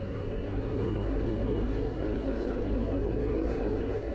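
Yamaha NMAX scooter's single-cylinder engine running at a steady cruise. Its pitch sags slightly midway and rises again near the end. It is heard through a helmet-mounted mic, with low wind rumble underneath.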